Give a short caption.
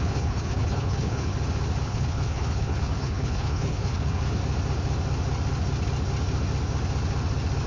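Diesel-electric freight locomotive's engine running steadily close by, a deep low drone.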